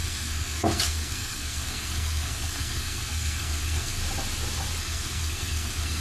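Food sizzling in a frying pan on the stove, a steady hiss, with two quick knocks of a utensil against the pan about half a second in.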